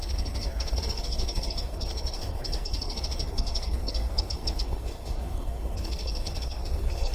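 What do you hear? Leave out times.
Forest ambience through a trail camera's microphone: a steady low rumble under a high, fast-pulsing trill that comes and goes, with faint bird chirps.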